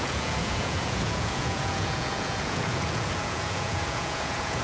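Rushing floodwater surging through a tunnel: a steady, even wash of water noise.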